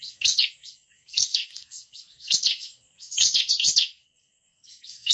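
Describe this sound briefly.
Bar-winged prinia (ciblek) singing.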